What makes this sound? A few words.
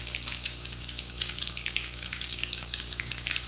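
face cream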